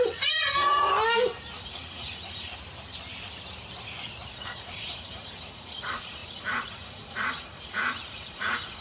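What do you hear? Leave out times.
Domestic ducks quacking.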